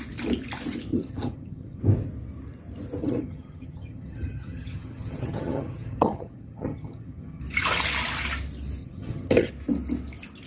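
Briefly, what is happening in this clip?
Water sloshing and splashing as hands rub and turn small river fish in a pan of water, rinsing off a rice-flour scrub, in irregular bursts.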